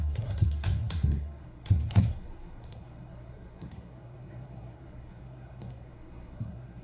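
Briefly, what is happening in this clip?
Typing on a computer keyboard.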